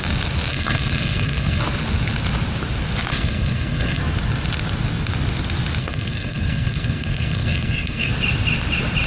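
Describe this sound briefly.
Meat and fat sizzling on a wire grill over charcoal embers.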